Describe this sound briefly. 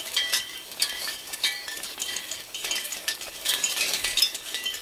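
Seashell wind chime: shells swaying in the wind and knocking together in a faint, continuous, irregular clinking, each knock leaving a brief chime-like ring.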